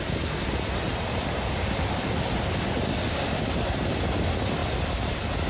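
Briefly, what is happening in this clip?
BNSF manifest freight train running past with a steady, unbroken rumble.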